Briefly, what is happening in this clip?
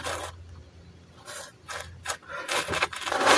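Shoes scuffing and crunching on a dirt path as a person shifts stance through slow tai chi steps: about five short scrapes.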